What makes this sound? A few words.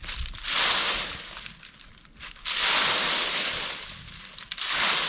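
crunching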